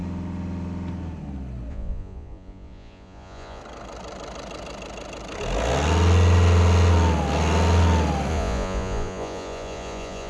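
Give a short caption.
VW 1.6 TDI (CAYC) four-cylinder common-rail diesel engine running in place.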